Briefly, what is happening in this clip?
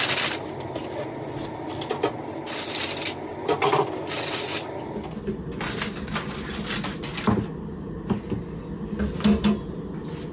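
Irregular kitchen handling sounds.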